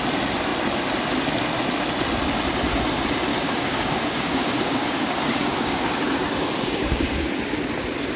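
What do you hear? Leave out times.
Small mountain creek running steadily over rocks and fallen logs, a continuous rushing and trickling of water, with occasional low thumps underneath.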